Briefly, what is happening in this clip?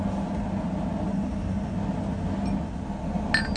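Sharp metallic clinks and taps of steel on steel as forged scissor halves and blacksmith tongs are handled on a steel bending jig. They come scattered.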